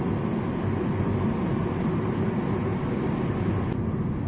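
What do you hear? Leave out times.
Steady road noise inside a moving car's cabin: engine running and tyres rolling on wet asphalt.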